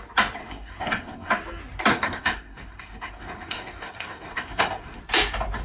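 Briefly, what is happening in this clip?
Hard plastic parts of a Jimmy H9 Pro cordless vacuum being handled and fitted together, giving scattered small clicks and knocks.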